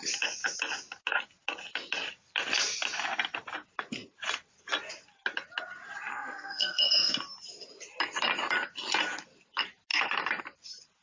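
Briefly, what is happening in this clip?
Irregular metal clinks, knocks and scrapes from hands working the spindle nut and flange of an angle grinder rigged with a chainsaw bar and chain.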